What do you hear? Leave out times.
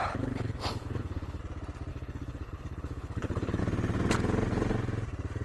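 An AJP PR7's single-cylinder engine running at low speed over a rocky dirt track, the throttle opened and closed so the engine note swells and dips. A few sharp knocks come from the bike crossing loose stones.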